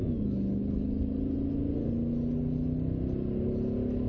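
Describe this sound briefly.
2010 GMC Sierra's Vortec 5.3-litre V8 breathing through a Flowmaster Force II cat-back exhaust, heard inside the cab under open throttle.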